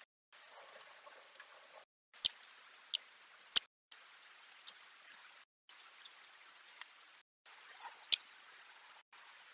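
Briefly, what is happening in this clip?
Trail-camera microphone hiss broken by short silences where clips are joined, with high, quick bird chirps and a few sharp clicks scattered through it.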